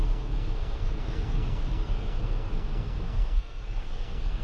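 Steady road noise inside an electric Tesla's cabin: tyres hissing on wet highway pavement over a low rumble, with no engine sound. The rumble dips briefly a little under three and a half seconds in.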